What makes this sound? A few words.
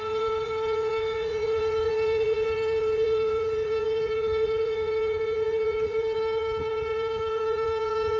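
siren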